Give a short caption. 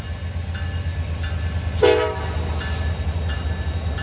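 Diesel freight locomotive's air horn sounding the grade-crossing signal, long, long, short, long, each blast a chord of several tones, over a steady low rumble.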